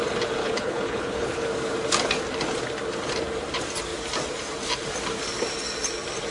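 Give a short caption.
A car being driven, heard from inside the cabin: a steady engine and road hum.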